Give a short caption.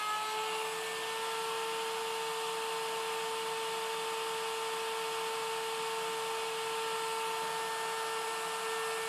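Router in a router table running with a steady high whine as a dovetail bit finishes a dovetail slot.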